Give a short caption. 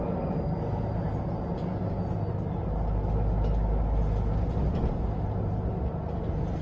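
Cabin noise inside a Solaris Urbino 18 articulated city bus.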